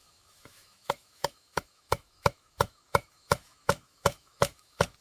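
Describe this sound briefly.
A blade chopping.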